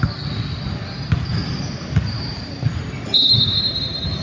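A basketball bouncing on a hardwood gym floor, a handful of separate thuds, then a referee's whistle blowing one long, steady blast a little over three seconds in, signalling a stop in play.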